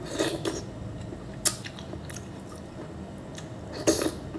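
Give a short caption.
A person eating sauced green mussels close to the microphone.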